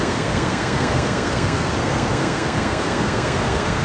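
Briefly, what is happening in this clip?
Mountain river flowing, a steady rush of water.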